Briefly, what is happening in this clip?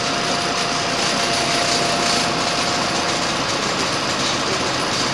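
Inside a Karosa B 961 articulated city bus under way: the engine and drivetrain run steadily.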